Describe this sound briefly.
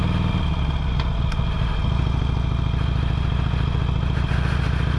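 Harley-Davidson Sportster 883's air-cooled V-twin running under way, heard from the rider's seat.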